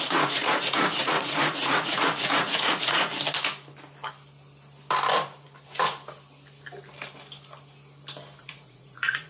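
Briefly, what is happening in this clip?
Hand-held pull-string vegetable chopper chopping onions.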